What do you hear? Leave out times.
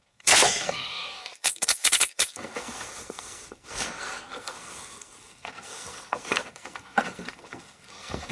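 Knocks and clatter of lumber and tools as a wooden ledger board is set against old wall framing.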